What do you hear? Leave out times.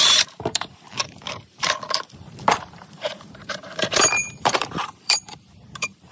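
Heavy steel parts of a LongGong 850 front axle differential clinking, knocking and scraping as they are unbolted and handled during teardown.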